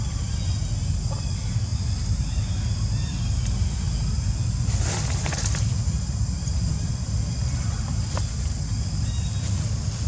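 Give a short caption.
Forest ambience: insects droning steadily at a high pitch over a low rumble.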